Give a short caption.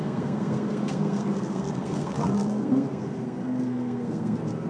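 Porsche Cayman S's flat-six engine heard from inside the cabin at track speed, over wind and tyre noise. The engine note sinks slowly as the revs come down in fourth gear.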